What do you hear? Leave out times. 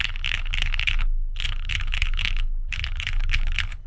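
Typing on a Phoenix R1 mechanical keyboard with a brass base, ABS plate and lubed Cherry MX Black linear switches. A few single clicks come first.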